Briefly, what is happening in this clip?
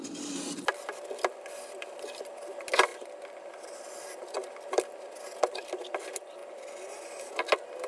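X-Acto craft knife cutting away the excess watercolor paper along the edge of a wooden cradled board: faint scraping and rubbing with scattered small clicks and taps.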